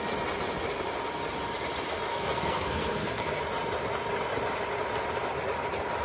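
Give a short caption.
Case tractor working a Maschio Gaspardo power harrow through dry, cloddy soil: the engine running under load and the harrow's rotors churning the ground, a continuous machine noise with a steady whine held throughout.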